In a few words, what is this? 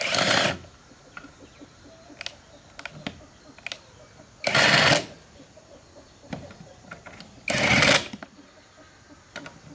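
impact wrench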